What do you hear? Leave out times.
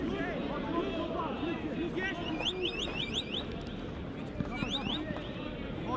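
Football stadium sound on a TV broadcast: scattered voices and shouts from a sparse crowd over a steady background.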